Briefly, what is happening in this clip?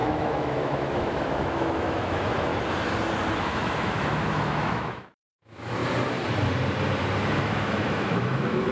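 A Ferrari 599 GTB's V12 running as the car pulls away through traffic. After a short silent break, another supercar accelerates past with its engine note rising.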